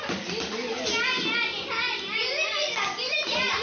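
Several children talking and squealing excitedly over one another, with wrapping paper rustling and tearing as they pull it off a parcel.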